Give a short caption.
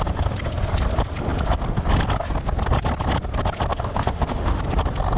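Wind buffeting the microphone of a camera on a moving bicycle, over a steady wash of tyres on a wet, rain-soaked road. Many small knocks and ticks run through it as the bike rolls over broken, puddled pavement.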